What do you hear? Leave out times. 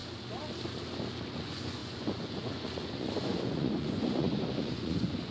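Wind buffeting the microphone on a moving boat, over the steady hum of the boat's engine and water washing past the hull.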